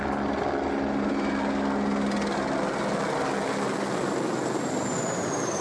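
Mi-17 military transport helicopter flying low overhead: steady rotor and turbine noise, with a high turbine whine that falls in pitch near the end as it passes.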